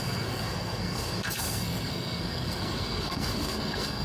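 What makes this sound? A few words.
shovel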